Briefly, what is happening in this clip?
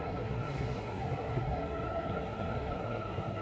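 Suin–Bundang Line electric subway train pulling into an underground station: a continuous rumble of wheels on rail, a steady high whine, and a lower tone that slowly falls in pitch as the train slows.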